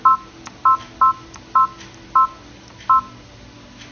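Key beeps from a Brother Dream Machine embroidery machine's touchscreen as its resize buttons are tapped: six short two-tone beeps at uneven intervals, over a faint steady hum.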